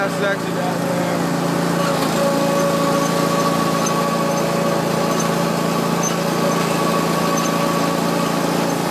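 Exmark Lazer Z zero-turn mower's engine running steadily while the mower is driven along, with a steady high tone over it.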